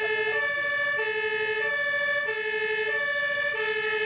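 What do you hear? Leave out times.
German two-tone fire-engine siren (Martinshorn) on a MAN tanker fire engine, switching evenly back and forth between a low and a higher tone, heard loud from inside the truck's cab. A steady high tone is held underneath.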